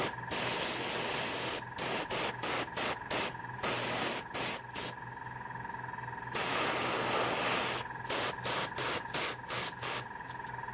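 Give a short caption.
Dual-action, gravity-feed airbrush spraying paint in on-off bursts.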